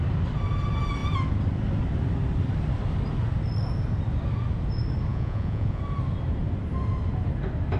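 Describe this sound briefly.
Loud, steady low rumble of street traffic and motorbike engines.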